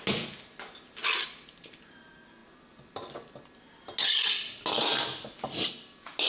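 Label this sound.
spatula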